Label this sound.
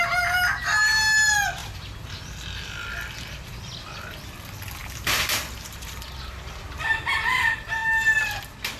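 rooster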